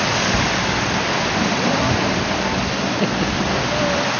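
Steady rush of wind and choppy sea water, with wind buffeting the microphone.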